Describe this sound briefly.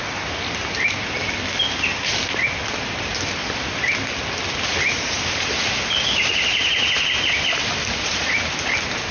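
Birds calling over a steady forest background hiss.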